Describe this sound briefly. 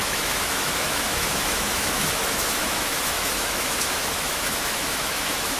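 Steady rain falling.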